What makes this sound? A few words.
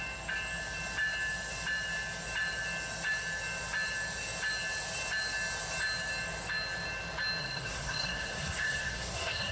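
freight train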